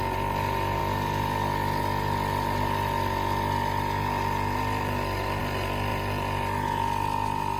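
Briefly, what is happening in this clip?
1948 Evinrude Sportsman 1.5 hp two-stroke outboard motor running steadily under way, with a steady high-pitched whine over the engine note and water rushing in the wake.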